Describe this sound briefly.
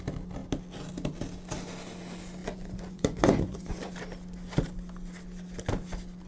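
Cardboard display box being cut and torn open along a dotted line: irregular scraping, tearing and crinkling, with sharp clicks now and then, over a low steady hum.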